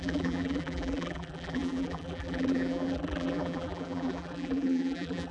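KTM 300 two-stroke enduro dirt bike's engine running at low speed on a rocky climb, its note rising and falling with short, repeated pulls of the throttle.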